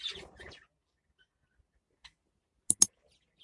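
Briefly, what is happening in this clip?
Budgerigars chirping and warbling: a dense run of high chatter, a short pause.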